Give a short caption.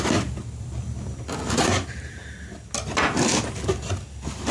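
Large cardboard kit box being handled on a wooden workbench: a series of knocks and taps, with two short sliding, scraping rushes as the box is pushed and turned.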